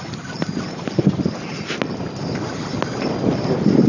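A few sharp, separate clicks and knocks, roughly a second apart, over faint wind and water noise.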